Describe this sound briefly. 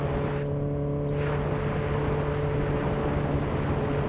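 Motorcycle engine pulling away.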